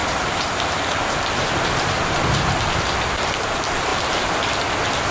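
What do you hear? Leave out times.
Steady rain falling.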